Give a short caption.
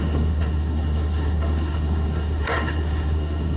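Small green cardstock box being squeezed between the fingers while its glue sets.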